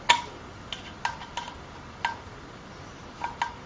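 Light metal clicks of an Allen key in the socket head of a small bolt as it is turned by hand into an oil can's plastic pump body: about seven irregular ticks, the first the loudest and a quick pair near the end.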